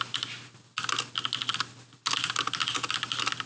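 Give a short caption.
Typing on a DIY 96-key mechanical keyboard with Kailh Pro Burgundy linear switches and PBT keycaps: a fast clatter of keystrokes in runs, broken by short pauses. The stabilised keys sound poor, which the builder blames on the stabilisers.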